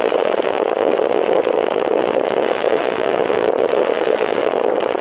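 Steady crackling rush of a bicycle riding on wet pavement: tyre hiss on the wet road mixed with wind over the microphone.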